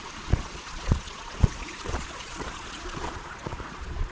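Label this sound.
stream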